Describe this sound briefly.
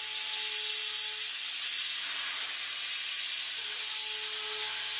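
CNC milling machine cutting a metal workpiece with an end mill.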